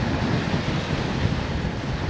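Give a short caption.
Strong wind of about 25 knots buffeting the microphone over rough open seas, with the rush of breaking waves; a steady, gusting roar heaviest in the low end.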